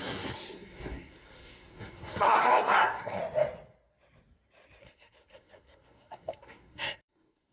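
Dog barking, a loud cluster of barks about two and a half seconds in. Before it, a treadmill belt running under a walking dog.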